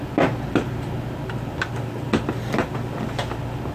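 A few sharp, separate clicks and light taps of small hand tools being handled on a workbench, the loudest about half a second in and fainter ones later, over a faint steady low hum.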